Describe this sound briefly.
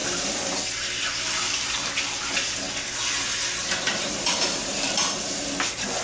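Kitchen faucet running steadily into the sink while things are rinsed under the stream, with a few light knocks and clinks.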